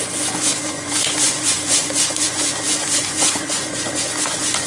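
Sugar being poured from a bag into a saucepan of boiling blackberry mash: a soft granular rustle with many small ticks and a couple of sharper clicks, over a faint steady hum.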